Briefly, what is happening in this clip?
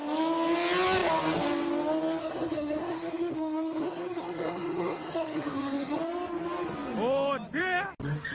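Burnouts: engines held at high revs with tyres spinning and squealing on the road, the engine pitch wavering up and down.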